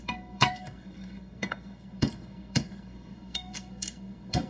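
A metal spoon clinking and scraping against a glass mixing bowl: about nine sharp, irregular clinks, some ringing briefly, the loudest near the end.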